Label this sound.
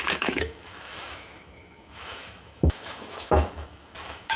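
ice clinking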